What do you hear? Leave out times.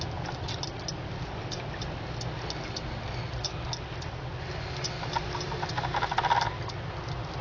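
Cat lapping water from a thin trickle from a faucet: a steady run of small licking clicks.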